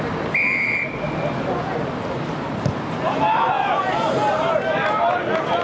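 A referee's whistle gives one short, shrill blast about half a second in, over the murmur of spectators. From about three seconds in, many spectators shout at once.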